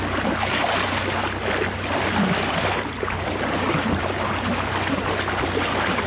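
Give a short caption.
Boat motor running steadily with a low hum while water splashes and rushes against the hull.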